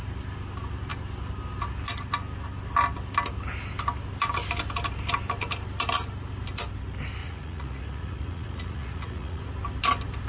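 Metal clinks and scrapes as a caging bolt and nut are worked by hand into the centre hole of a truck's spring brake chamber and turned to find where the bolt catches, in three short clusters of clicks. A steady low hum runs underneath.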